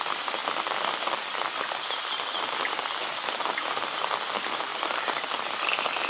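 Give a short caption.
Steady rainfall with many individual drops tapping.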